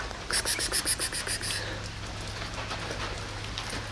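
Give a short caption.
Steady rain falling.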